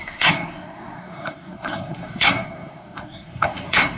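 Gas grill being lit: three sharp clicks from the burner control knobs' ignition, about two seconds and then a second and a half apart.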